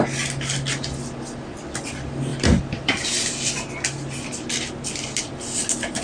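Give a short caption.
Trading cards being handled in plastic sleeves and rigid top loaders: soft plastic rustles and small clicks.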